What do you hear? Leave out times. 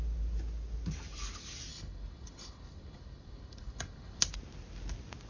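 LEGO plastic bricks being handled by fingers.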